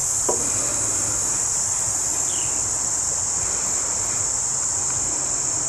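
Steady high-pitched drone of insects outdoors, with a low hum underneath and a single short click just under half a second in.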